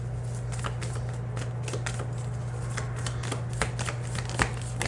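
A deck of tarot cards being shuffled by hand: a quick, irregular run of soft card clicks and slaps, with a sharper snap a little after the middle, over a steady low hum.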